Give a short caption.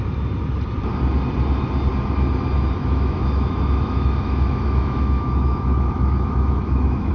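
A towboat's diesel engines droning steadily as it pushes barges along the river: a deep, even throb with a steady higher whine over it.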